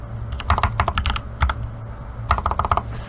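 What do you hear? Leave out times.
Fast typing on a 60% custom mechanical keyboard with lubed Gateron Yellow linear switches, PBT keycaps and an aluminium plate in a clear plastic case: a steady clatter of keystrokes.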